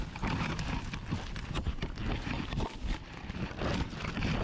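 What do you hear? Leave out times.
A dog running through dense ferns and dry brush, heard from a GoPro on its harness: fronds and twigs scrape and crackle against the camera, over the thud of its paws on the ground. The noise is loud and uneven and drops off briefly several times.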